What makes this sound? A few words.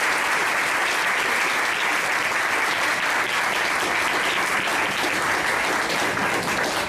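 applause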